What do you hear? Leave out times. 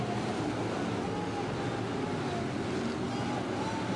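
A pack of dirt-track race cars' V8 engines running together, loud and steady, with individual engines' pitch wavering up and down as they go around the track.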